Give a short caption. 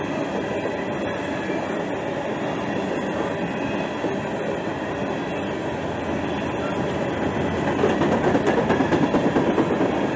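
Freight train of open-top hopper cars rolling past at trackside: a loud, steady rumble of steel wheels on the rails.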